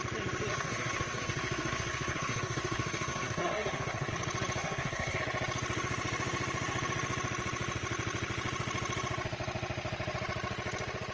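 Swapped-in 400cc liquid-cooled Yamaha scooter engine idling steadily through a Yamaha Majesty muffler. It is warming up on its first start, so that the thermostat opens while air is bled from the cooling system.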